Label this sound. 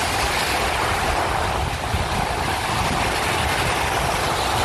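ocean waves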